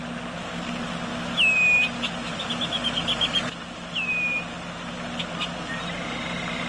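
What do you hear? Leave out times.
Eurasian bullfinch giving its soft piping call.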